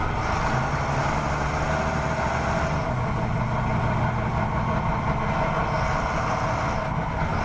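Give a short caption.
Heavy truck engine running steadily, a sound laid over toy trucks that have no motor of their own.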